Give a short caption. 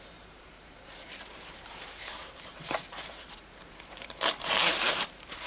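A nylon utility pouch being handled and unzipped: fabric rustling and crinkling and zipper rasps, in irregular bursts with several louder strokes.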